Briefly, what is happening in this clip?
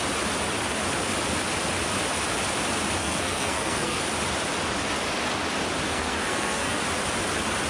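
Steady rush of a small mountain stream's flowing water.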